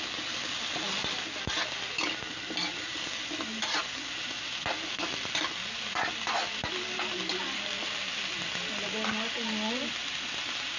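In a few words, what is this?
stir-frying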